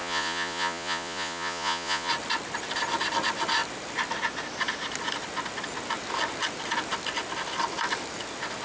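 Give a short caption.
A cotton swab damp with acetone scrubbing over a cello's varnished wooden top, giving faint, irregular scratchy strokes with a few sharper ticks.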